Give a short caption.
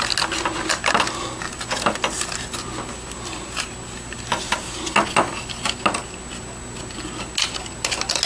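Irregular plastic clicks, creaks and scrapes as the circuit boards of a Vivitar 2800 flash are worked loose and pulled out of its plastic housing by hand.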